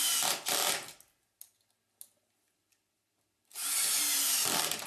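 Power drill driving screws into a roller-blind bracket overhead, in two runs of about a second and a half each: one at the start and one near the end, with a few faint ticks between them.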